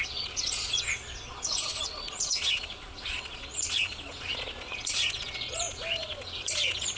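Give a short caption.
Wild birds singing: many quick high chirps and trills overlapping.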